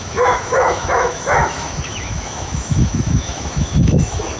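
A steady high insect trill over quiet outdoor ambience. About half a second in come four quick, evenly spaced puffing sounds, and low bumps and rustles follow in the second half.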